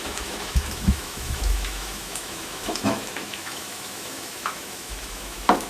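Hot frying oil in a pan sizzling, with scattered crackles and pops, slowly dying down as the flame has just been turned off.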